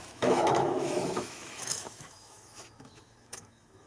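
Cabin air filter being slid out of its housing behind the glove box: a rubbing, sliding noise starting about half a second in and lasting about a second before fading, followed by two light clicks.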